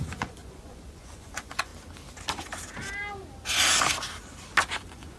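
Pages of a hardcover book being handled and turned, with light paper taps and a loud paper swish about three and a half seconds in. A brief high, wavering cry is heard just before the swish.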